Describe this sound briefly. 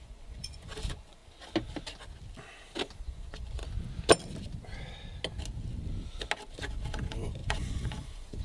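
Wrench clicking and knocking against a tight nickel-plated brass compression nut and the fittings around it as the nut is worked loose, an irregular run of sharp clicks.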